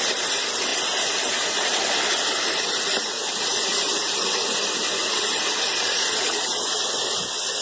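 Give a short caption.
Steady rush of floodwater running along a flooded street gutter.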